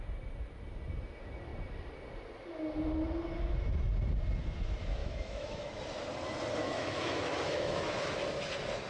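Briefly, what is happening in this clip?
Airbus A321neo's Pratt & Whitney geared turbofan engines at go-around thrust as the airliner aborts its landing and climbs away overhead.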